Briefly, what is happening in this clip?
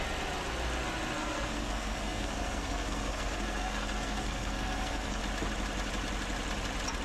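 2014 GMC truck's 5.3-litre V8 idling with a misfire on the number one cylinder, caused by a failed ignition coil giving no spark.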